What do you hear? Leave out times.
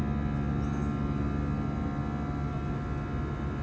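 Airbus A320 turbofan engine heard from inside the cabin near the wing during the climb after takeoff: a steady, unbroken jet drone with a low rumble and several steady tones over it.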